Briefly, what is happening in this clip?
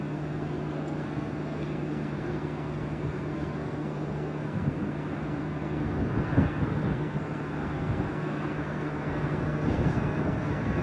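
Electric multiple-unit train giving a steady low electrical hum over an even rumble.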